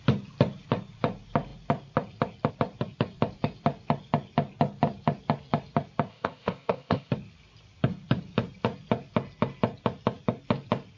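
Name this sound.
knocking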